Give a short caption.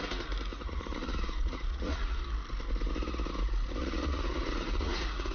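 Two-stroke dirt bike engine revving hard, its pitch climbing and dropping again and again through the gears, with wind buffeting the helmet-mounted microphone and knocks from the bumpy track.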